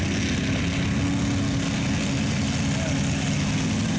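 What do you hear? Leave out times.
Rear-mounted engine of a Chevrolet S-10 mega mud truck running hard under load.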